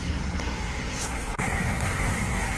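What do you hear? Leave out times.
Outdoor background noise.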